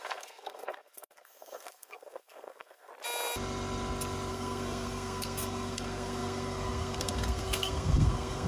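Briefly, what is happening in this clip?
A portable electric tyre inflator running with a steady hum, pumping up a long-flat car tyre.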